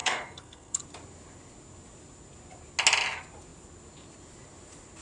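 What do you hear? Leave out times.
Steel fixturing parts and hand tools being handled, giving short metallic clinks and clatters.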